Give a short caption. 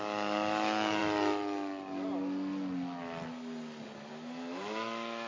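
Engine of a radio-controlled scale Wright Flyer model flying overhead, a steady buzz.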